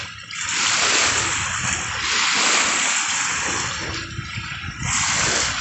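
Small sea waves washing and breaking in the shallows, a steady rushing that swells and eases every second or two, with wind rumbling on the microphone.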